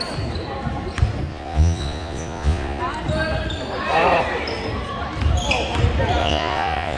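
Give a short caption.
A basketball dribbled on a hardwood gym floor, a run of repeated bounces, with sneakers squeaking on the court and spectators talking.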